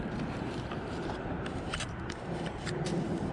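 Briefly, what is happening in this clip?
A steady low rumble with scattered short clicks and scrapes as a magnet-fishing magnet, caked in mud and stones with rusty iron rods stuck to it, is hauled up on its rope and handled.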